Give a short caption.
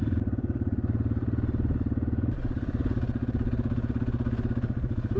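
Dirt bike engine running steadily while riding along a sandy trail. It is heard close up from the bike itself, with rapid even firing pulses and little change in pitch.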